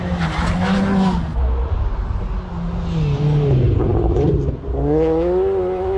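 Rally car engine running at high revs as the car takes a jump on a snowy stage. The pitch swings down and up, dips briefly about five seconds in, then climbs and holds high as it drives off.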